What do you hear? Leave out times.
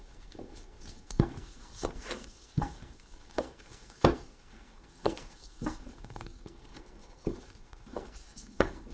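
Stainless steel water bottle rolled back and forth over tortilla dough on a board.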